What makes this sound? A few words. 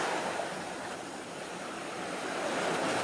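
sea waves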